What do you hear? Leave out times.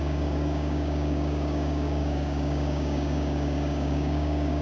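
Kohler gasoline engine of a Hud-Son Oscar 428 bandsaw mill running steadily at a constant speed, with an even hum.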